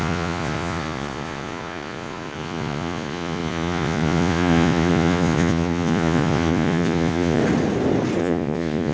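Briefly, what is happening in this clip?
Motorcycle rolling slowly over a suspension bridge's metal deck slats.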